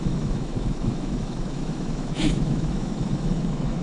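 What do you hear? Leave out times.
Suzuki DR 650 single-cylinder motorcycle under way: steady wind rush over the rider's microphone mixed with engine and road noise.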